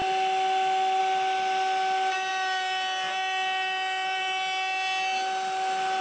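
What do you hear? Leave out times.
Overhead pin router running at speed with a steady high whine, its custom bit cutting a Honduras mahogany guitar neck blank as it is fed along a template.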